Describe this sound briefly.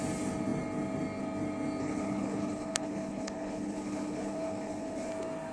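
Electric potter's wheel motor running at high speed: a steady hum with a whine.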